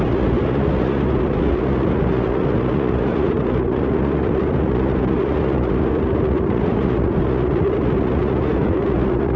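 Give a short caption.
Steady loud rushing of wind and motion noise on a moving onboard camera's microphone, with a constant low drone.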